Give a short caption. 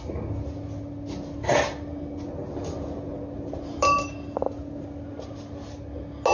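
Metal engine parts and tools being handled on a workbench: a handful of sharp metallic clanks and clinks, some ringing briefly.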